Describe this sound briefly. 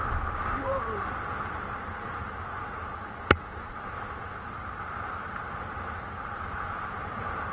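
Helmet-camera recording of a mountain bike descending fast on a dirt forest trail: steady wind rumble and trail noise.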